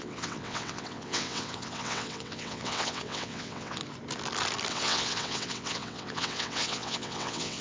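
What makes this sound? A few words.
paper wrapper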